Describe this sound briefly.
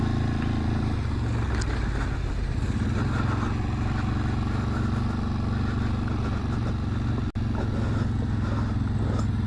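850 cc Polaris ATV's engine running under the rider, its pitch rising and falling as the throttle opens and eases on a rough dirt trail.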